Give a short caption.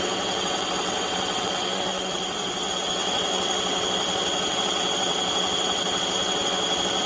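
Aldi front-load washing machine spinning its drum: a steady motor whine made of several tones that creep slowly up in pitch.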